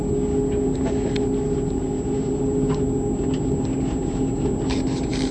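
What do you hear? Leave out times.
Moving passenger train heard from inside the carriage: a steady running rumble with a held hum and scattered light clicks and rattles.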